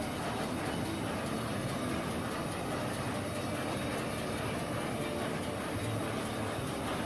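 John Deere small square baler running behind a tractor, picking up windrowed hay, its plunger clattering over the steady run of the tractor engine.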